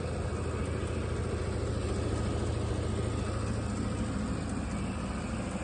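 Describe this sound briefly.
New Holland LS180 skid steer's diesel engine idling steadily.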